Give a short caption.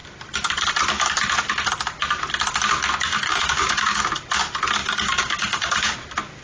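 Fast, continuous typing on an EDJO 87-key mechanical keyboard with red linear switches.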